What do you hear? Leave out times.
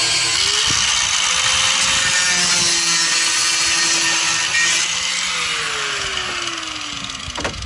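Corded angle grinder cutting through plastic grille supports.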